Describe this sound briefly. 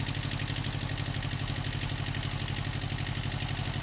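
Zen-Noh ZB6000 compact tractor's diesel engine running steadily.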